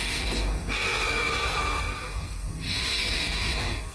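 A man breathing slowly and deeply, about four long breaths in and out, in through the nose and out through the mouth.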